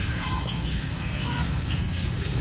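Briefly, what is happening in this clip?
Outdoor tropical ambience: a steady high insect buzz with a fast pulsing chirp, scattered short bird chirps, and a low rumble underneath.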